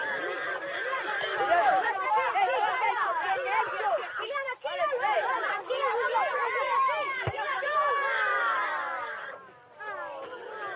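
Several children shouting and calling out over one another, a dense tangle of high voices rising and falling without clear words.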